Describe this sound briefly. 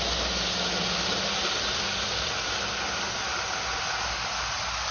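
N-gauge model trains running on the layout's track: a steady hiss-like whir of motors and wheels on rail.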